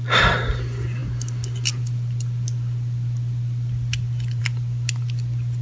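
A short breath about half a second in, then scattered light metallic clicks as a Master Lock 175 brass combination padlock and a thin wire bypass tool are handled, over a steady low hum.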